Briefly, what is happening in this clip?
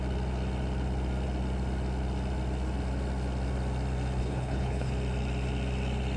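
Inboard engine of a small fishing boat running steadily under way, with the rush of water from the wake.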